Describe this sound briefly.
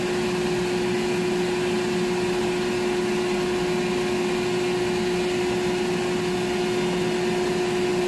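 Ship's deck crane machinery running steadily, heard from inside the operator's cab: an even hum with one strong constant tone that holds its pitch throughout.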